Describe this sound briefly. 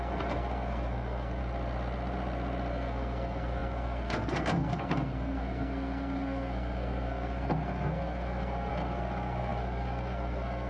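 Kobelco crawler excavator's diesel engine running steadily as it digs soil.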